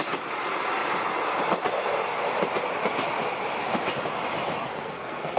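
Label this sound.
diesel railcar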